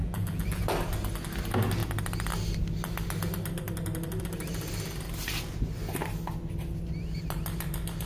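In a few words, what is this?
ball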